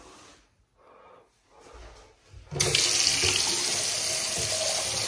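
Bathroom sink faucet turned on about halfway through, its stream of tap water running steadily into the basin and drain, then shut off just before the end.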